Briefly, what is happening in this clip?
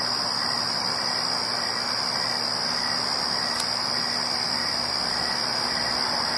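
Night chorus of crickets: a steady, unbroken high-pitched trill, over a faint background hiss and hum.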